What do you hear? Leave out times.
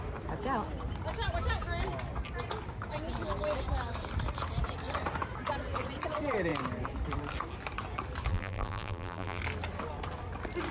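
Hooves of Texas longhorn cattle and a horse clopping on brick pavement as the herd walks past, with many short sharp clicks, under steady crowd chatter.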